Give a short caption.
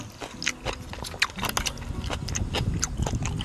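Someone eating cold noodles in broth.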